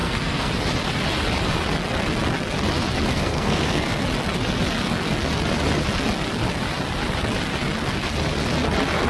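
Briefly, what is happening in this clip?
Yamaha NMAX scooter ridden at road speed: a steady, loud rush of wind over the microphone mixed with engine and road noise.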